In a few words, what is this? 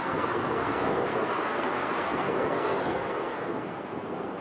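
jet airliner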